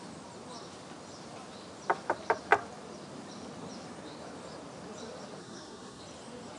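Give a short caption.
Knocking on a door: three rounds of four quick knocks, the last coming after a longer wait. Faint high chirping runs underneath.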